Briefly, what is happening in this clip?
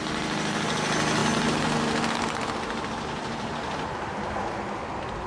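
Tractor diesel engine running steadily, from International Harvester 1066 tractors pulling forage wagons, with a hiss of noise over it.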